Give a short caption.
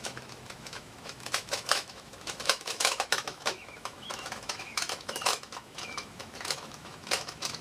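A stiff plastic 2x2 puzzle cube (an Eastsheen 2x2) being turned fast by hand: a dense, irregular run of plastic clicks and clacks as the layers are forced round. The cube is super stiff and hard to turn.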